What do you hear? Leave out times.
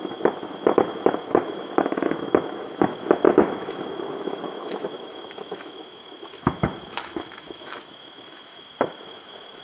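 A distant fireworks display.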